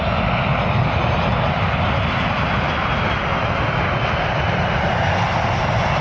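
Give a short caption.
Boeing 737 airliner's twin jet engines on approach to land.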